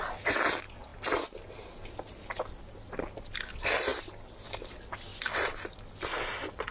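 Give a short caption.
A person chewing and biting braised mutton ribs: irregular wet mouth sounds and bites, some with a crunch, over a steady low hum.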